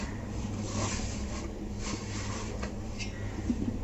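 Hand rubbing and kneading crumbly gram-flour dough against a stainless steel bowl: faint scratchy rubbing, with a brief louder knock near the end.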